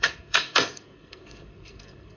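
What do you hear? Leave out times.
Light clicks from a plastic handheld computer being handled.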